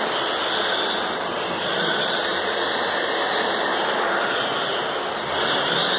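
Radio-controlled electric cars lapping an indoor carpet track: a steady high motor whine over tyre noise, swelling and fading as the cars accelerate and brake.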